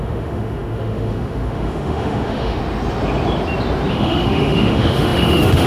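EN63A electric multiple unit approaching on the rails, its rumble growing steadily louder, with a few sharp wheel knocks on the track near the end. Birds chirp over it.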